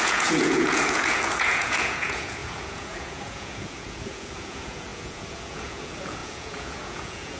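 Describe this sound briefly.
A squash rally on a glass court.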